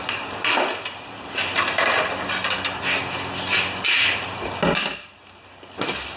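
Knocks and clatter of a walk-behind lawn mower being handled on a plywood-topped work table: the mower set back down on its wheels and its plastic oil fill cap and dipstick pulled out. A few sharp knocks stand out among the lighter rattles.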